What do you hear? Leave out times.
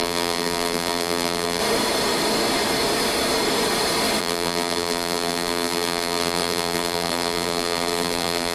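Hand-held gas torch flame burning steadily, with an even, unbroken hiss, as it heats a steel bushing and ring up to silver-soldering temperature.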